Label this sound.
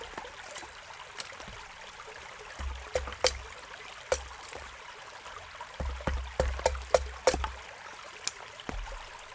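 wood chopping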